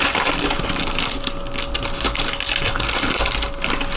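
Foil wrapper of a Panini Chronicles basketball card pack crinkling faintly and irregularly as hands tear and peel it open.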